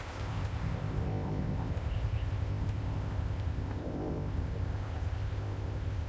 永豐圳, Xindian Dist., New Taipei City - Irrigation waterway
Stream and Birds, Irrigation waterway, Aircraft flying through
Zoom H4n + Rode NT4